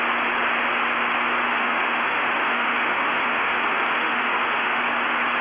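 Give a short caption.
Steady hiss of an open audio channel with a constant low hum and a faint high whine.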